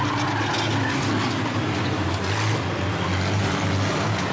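Engines of banger-racing vans running together on the track, a steady low drone, with a brief louder burst of noise just past the middle.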